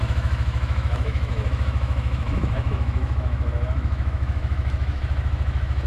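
Yamaha Sniper 155's single-cylinder four-stroke engine idling steadily with a fast, even pulse.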